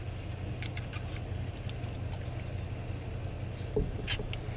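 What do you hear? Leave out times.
Small metal clicks and a short clatter as screws and connector plates are handled and fitted on the terminals of LiFePO4 battery cells.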